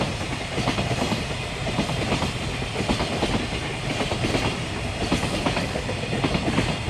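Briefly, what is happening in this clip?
Container freight train behind an EF81 electric locomotive rolling past, its wagons' wheels clacking over rail joints in a steady rhythm over a low rumble.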